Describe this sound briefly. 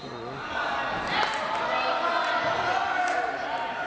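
Spectators in a gym shouting and talking over a wrestling bout.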